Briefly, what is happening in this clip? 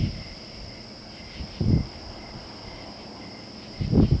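Night chorus of crickets: a steady high-pitched trill.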